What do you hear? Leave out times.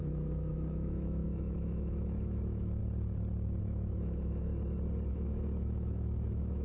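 Yamaha MT-07's 689 cc parallel-twin engine running under way.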